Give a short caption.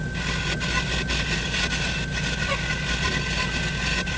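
Bench grinder wire wheel running, brushing corrosion and dirt off an aluminium snowmobile secondary clutch sheave held against it, over the motor's steady hum.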